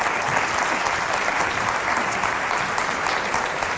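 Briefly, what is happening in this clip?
Audience applauding steadily.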